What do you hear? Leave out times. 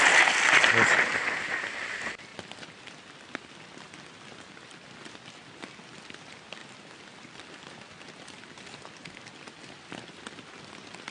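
Mountain bikes passing on a wet, muddy forest trail.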